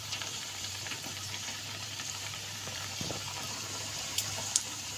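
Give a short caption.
Hot oil in a kadhai sizzling steadily as handfuls of raw maida dough pieces for namak pare are dropped in and begin to deep-fry.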